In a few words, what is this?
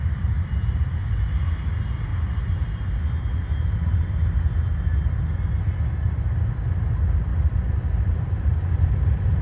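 motorcycle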